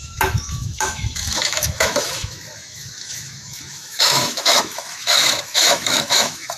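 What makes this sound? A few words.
hand saw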